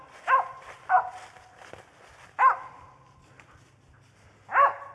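Mountain feist barking treed at a squirrel hiding up a tree: five sharp barks at uneven intervals, each with a short echo after it.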